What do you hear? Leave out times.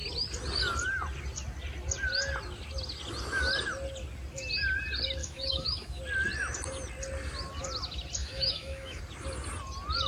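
Several birds chirping and calling, faint: a steady run of short high chirps.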